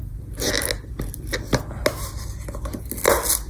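Cardboard box being picked at and pried open by hand, with fingernails scraping and tapping on the card, a short tearing rustle about half a second in, and a sharp snap near the end.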